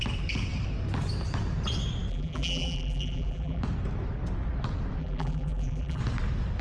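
A basketball bouncing on an outdoor court: a string of sharp bounces, some in quick runs, with short high squeaks between them near the start and around the middle. A steady low rumble runs underneath.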